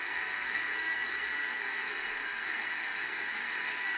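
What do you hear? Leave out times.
A small fan running steadily.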